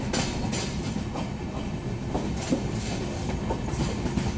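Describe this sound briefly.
Sapt Kranti Express passenger train running through a station at speed without stopping, heard from the side of a moving coach: a steady rumble of wheels on rail with clickety-clack over the rail joints.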